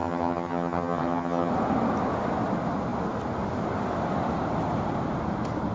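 Steady traffic noise: cars and SUVs driving past on a busy street.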